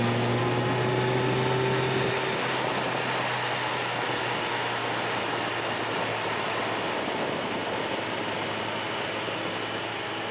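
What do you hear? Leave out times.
Onboard sound of a motor vehicle descending a mountain pass road: the engine note rises with speed several times and drops suddenly at each gear change or lift-off.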